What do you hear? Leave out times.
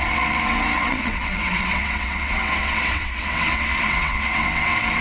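Seven-style race car engine heard on board at racing speed, revving up through the gears with several quick upshifts.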